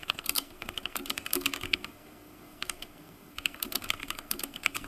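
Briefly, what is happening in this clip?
Fast typing on a computer keyboard that is very quiet, heard as a rapid run of key clicks.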